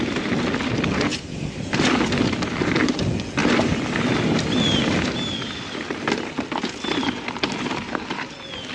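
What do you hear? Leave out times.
Mountain bike riding a rough trail: a continuous rattle and clatter of tyres over rocks and roots, chain slap and frame knocks, with many sharp knocks.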